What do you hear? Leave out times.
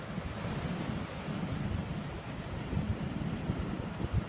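Sea surf washing in, a steady rushing with gusts of wind buffeting the microphone.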